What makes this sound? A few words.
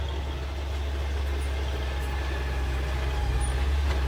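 bulldozer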